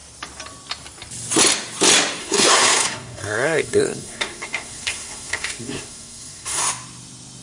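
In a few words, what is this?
impact wrench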